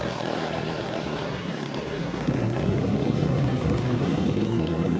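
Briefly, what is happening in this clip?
Racing mini bikes' small single-cylinder engines at full throttle on a dirt track.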